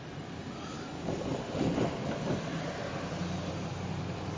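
CSX freight train of empty coal hopper cars rolling past, wheels clattering over the rails with a steady low hum, the clatter swelling about two seconds in. Heard from inside a car.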